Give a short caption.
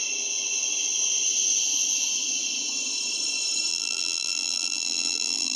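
Thameslink Class 700 electric multiple unit running into the platform and slowing, with a rumble of wheels on rail and a high-pitched whine in several steady tones.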